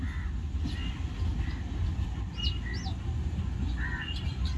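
A passenger train's coaches rolling past on the track with a steady low rumble, while small birds chirp over it, including two quick chirps about halfway through.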